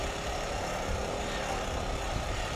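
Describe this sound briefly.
ATV engine running steadily under way on a dirt trail.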